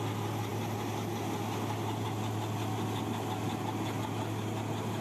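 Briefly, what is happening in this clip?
Turbocharged Mahindra Arjun Novo 605 tractor's four-cylinder diesel engine running steadily under load while driving a straw reaper through its PTO.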